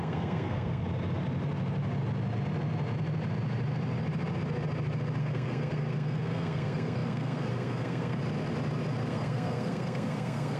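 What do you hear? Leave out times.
TransPennine Express class 68 diesel locomotive pushing its Mk5a coaches past the platform, a steady low engine hum growing louder as the locomotive nears.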